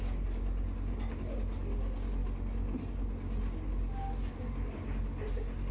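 Loud, steady low machine drone that does not change, like a running engine. Faint voices murmur over it.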